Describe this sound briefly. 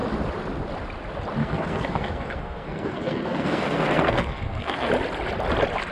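Sea kayak moving through choppy water: a steady rush of water along the hull, splashes from the paddle strokes, and wind buffeting the microphone.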